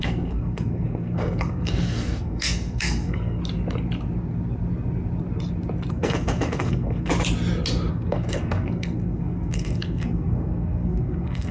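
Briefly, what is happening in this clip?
Snow crab legs being cracked open and eaten: scattered sharp snaps and cracks of shell, some in quick clusters, with chewing in between. A steady low hum runs underneath.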